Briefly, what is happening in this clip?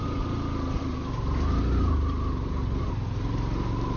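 A vehicle engine running steadily on the move: a wavering whine over a heavy, continuous low rumble of engine, road and wind noise.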